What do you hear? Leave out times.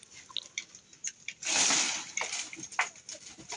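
Dry banana leaves rustling and crackling in short, scattered bursts as a pole is pushed and worked up through the banana plant.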